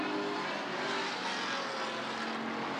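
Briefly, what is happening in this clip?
Several stock car engines running together as a pack laps the track at speed, a continuous drone of overlapping engine notes that rise and fall a little.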